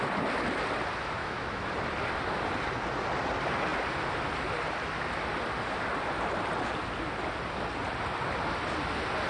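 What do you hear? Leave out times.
Small sea waves lapping and washing up onto a sandy shore, a steady wash of surf that swells with each break.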